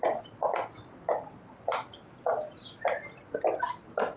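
High-heeled shoes clicking on stone paving at each step, in an even walking rhythm of a little under two steps a second.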